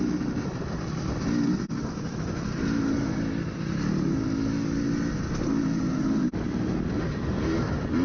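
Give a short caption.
Single-cylinder four-stroke dirt bike engine, a new 2021 Husqvarna FX350 on its break-in ride, revving up and down as it is ridden, with the engine note rising and falling all the way through.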